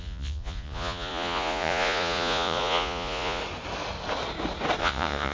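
Duronic 50-inch roll-down projector screen being pulled out of its housing: a steady rustling hiss of unrolling fabric for about three seconds, followed by a few light clicks as it is handled at the bottom.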